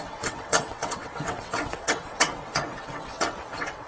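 Pen-type voltage tester held against a cable, giving faint quick clicks about three times a second.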